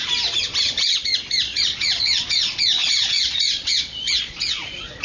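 Indian ringneck parrot chattering: a fast run of short, high-pitched squawks and chirps, several a second, growing sparser near the end.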